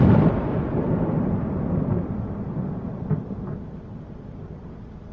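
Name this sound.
firework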